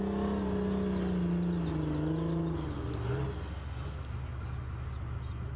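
Heavy military vehicle's engine running loudly, its note sagging and dropping about two and a half seconds in, then settling into a steadier, lower rumble.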